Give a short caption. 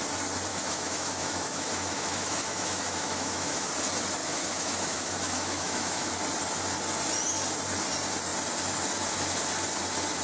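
Steady hiss of compressed air from a paint spray gun, over the rush and low hum of a spray booth's extraction.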